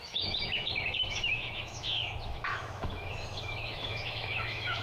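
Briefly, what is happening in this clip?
A wild turkey gobbling, its rapid rattling calls standing out among many songbird chirps and calls.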